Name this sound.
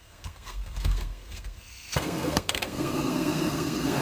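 blowtorch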